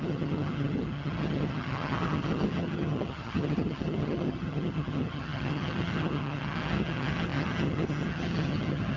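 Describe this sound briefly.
Antonov An-225 Mriya's six Progress D-18T turbofan engines running steadily as the aircraft holds on the runway before its takeoff roll.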